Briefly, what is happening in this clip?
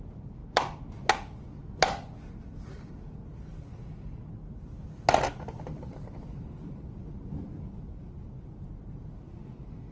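Sharp clicks and knocks of a screwdriver against an angle grinder's plastic and metal housing as it is handled and reassembled.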